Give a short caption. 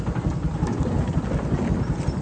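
Steam traction engine running, its beat and mechanical clatter going in a quick, even rhythm.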